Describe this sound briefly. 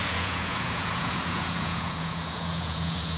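Road traffic passing: vehicles one after another, the noise swelling and fading in turn.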